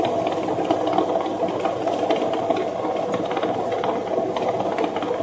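Fidget spinners spinning on a table top, their ball bearings giving a steady whirr.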